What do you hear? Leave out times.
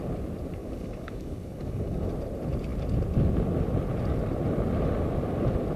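Wind buffeting the microphone while riding a mountain bike: a steady low rumble that swells and eases, with a few faint clicks.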